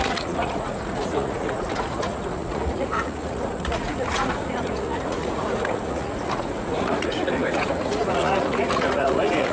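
Crowd chatter: many voices talking at once around a handshake line, with scattered short clicks.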